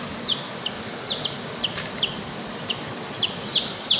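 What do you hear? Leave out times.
Baby chick peeping: high, falling peeps come in quick runs.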